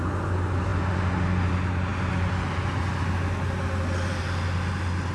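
Jet engines of a Boeing 737 on landing: a steady engine drone as the airliner passes low and touches down, the higher hiss slowly thinning as it moves away down the runway.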